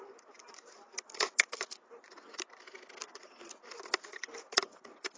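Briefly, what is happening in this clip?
A utility knife cutting into a plastic bucket, with irregular sharp clicks and scrapes as the blade works through the plastic and the bucket is turned in the hands.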